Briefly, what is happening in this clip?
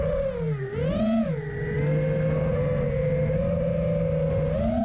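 Stingy V2 FPV quadcopter's brushless motors and propellers whining, the pitch following the throttle.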